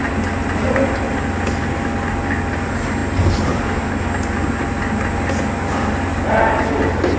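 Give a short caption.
Steady running noise of a checkweigher conveyor line with a faint high whine, and a few light knocks as cardboard tubs are set down on the belt.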